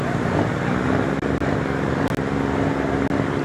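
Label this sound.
truck engine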